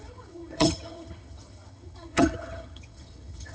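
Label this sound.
chopping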